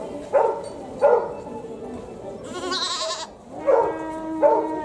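Domestic goats bleating over and over: three short calls, a higher wavering cry about two and a half seconds in, then two longer, drawn-out bleats near the end.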